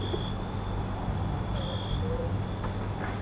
Ulupınar Mahallesi, Çıralı Yolu, Kemer/Antalya, Turkey - Nighttime
Aylak Yaşam Camp, night time sounds: owl, people, cars, dogs
30 July 2017